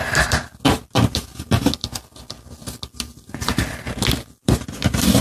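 Sheet of origami paper being folded and creased by hand, with a creasing tool pressed and drawn along the folds: irregular crinkling rustles and short scrapes.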